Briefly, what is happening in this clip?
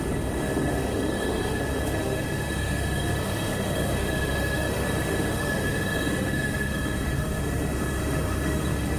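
Helicopter turbine and rotor heard from inside the cabin during the descent and landing.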